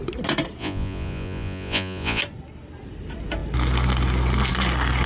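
A hand-held can opener cutting around a tin lid, with a few sharp metallic clicks. From about three and a half seconds in, a louder, steady hiss from a saucepan heating on a camping gas stove takes over.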